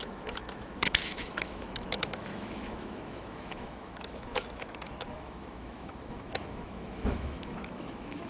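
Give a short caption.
Antique hand-crank Vesta sewing machine running and stitching.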